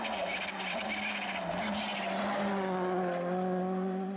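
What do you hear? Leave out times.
Rally cars at full throttle, one after another. A Renault Clio rally car's engine revs up through the gears.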